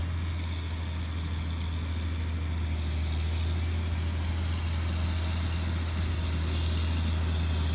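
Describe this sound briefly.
Challenger MT765C rubber-tracked tractor's six-cylinder diesel engine running steadily while it pulls a land-levelling implement, a deep, steady drone.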